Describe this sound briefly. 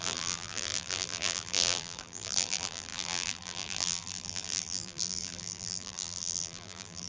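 Baby long-tailed macaque giving high squeals several times, over the rustle and crackle of leaves and branches as it climbs.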